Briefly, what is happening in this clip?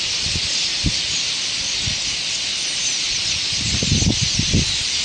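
Massed, steady high-pitched chirping of a huge flock of small birds swarming to drink at a puddle. Several low rushes of wingbeats cut in as the swarm lifts and settles.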